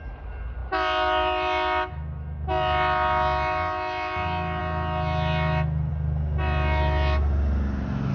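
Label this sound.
train horn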